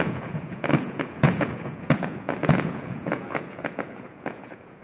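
Aerial fireworks bursting in a rapid, irregular string of sharp bangs. The loudest come in the first three seconds, and the bangs thin out and fade near the end.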